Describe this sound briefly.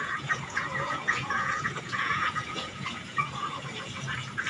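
Water dripping and splashing, an uneven patter of small drips and splashes.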